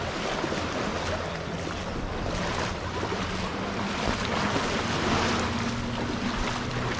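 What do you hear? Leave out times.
Wind on the microphone over small waves lapping in shallow sea water at a sandy shore.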